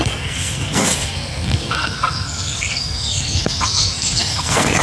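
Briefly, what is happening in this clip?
Many birds calling and chirping, short repeated calls overlapping one another.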